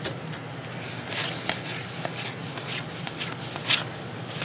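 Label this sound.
trading cards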